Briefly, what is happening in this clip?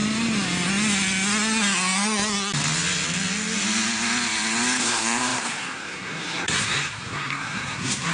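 Dirt bike engines revving hard, pitch rising and falling again and again as the riders go on and off the throttle through the corners of a grass track. The sound cuts abruptly a couple of times.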